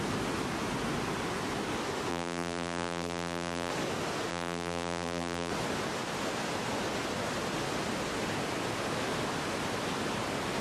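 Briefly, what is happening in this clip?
Itaipu Dam's spillway discharging: white water rushing down the concrete chute in a steady, loud, unbroken roar.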